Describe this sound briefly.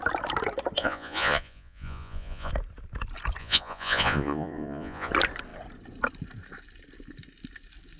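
Underwater water noise heard through a diving camera: gurgling and bubbling that swells in several irregular surges, with scattered small clicks and knocks.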